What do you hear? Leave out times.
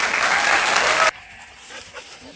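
A flock of ewes bleating, many overlapping calls at different pitches coming and going.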